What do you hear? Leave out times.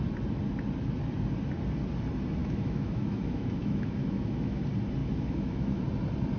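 Steady low rumble of a car driving along a city street: road and wind noise from the moving vehicle, with other traffic alongside.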